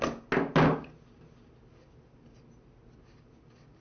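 Socket wrench breaking a spark plug loose from a small two-stroke trimmer engine, with a short burst of loud clicking in the first second. Faint scraping and ticking follow as the plug is unscrewed by hand.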